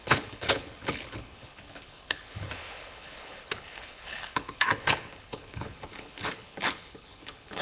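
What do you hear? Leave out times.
Ratchet wrench with a 10 mm socket clicking as the outside mirror's mounting bolts are unscrewed.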